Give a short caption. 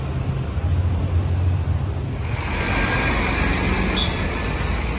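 Road traffic.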